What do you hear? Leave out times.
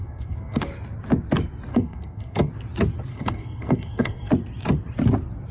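Exterior door handle of a 2021 Cadillac XT5's rear door clicking as it is pulled again and again.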